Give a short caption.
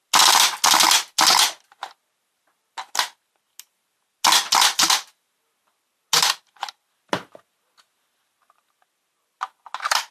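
WE M4A1 gas-blowback airsoft rifle firing, each shot a sharp crack with the bolt cycling. It starts with a string of single semi-auto shots that come faster and faster.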